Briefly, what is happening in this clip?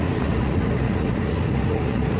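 Loaded iron-ore freight train's hopper wagons rolling past: a steady low rumble of steel wheels on rail.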